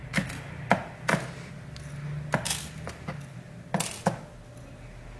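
Tiny Torx T6 screws and a screwdriver tip clicking against the laptop's plastic base as the screws are picked up one at a time and set aside: about eight sharp, light clicks at irregular intervals.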